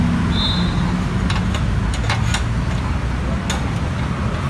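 A few short, sharp metallic clicks and taps from hands working on a bare air-cooled scooter engine, over a steady low rumble.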